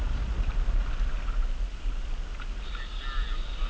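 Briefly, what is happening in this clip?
Wind rumbling on an action camera's microphone over water sloshing around a kayak.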